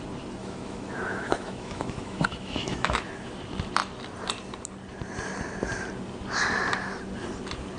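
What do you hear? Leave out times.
Small plastic LEGO pieces clicking and tapping as they are handled and pressed together, with several sniffs between, over a steady low hum.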